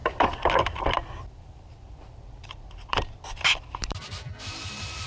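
A run of sharp knocks and clicks from tools or parts being handled around a car engine, in bunches about a second in and about three seconds in, with one sharp click just after four seconds. A brief steady hiss comes near the end.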